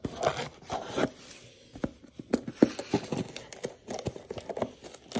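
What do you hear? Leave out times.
Scissors cutting and sawing through packing tape and cardboard on a small shipping box, with the cardboard tearing and scraping: a busy run of irregular snips, rasps and rips.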